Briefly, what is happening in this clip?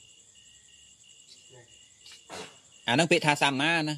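Crickets chirping steadily in a fast, even pulse.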